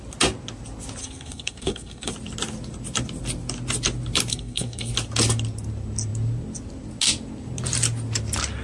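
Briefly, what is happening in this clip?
Screwdriver taking the screws out of a sheet-metal equipment case: a run of small clicks, ticks and scrapes of the tool and screws on the metal.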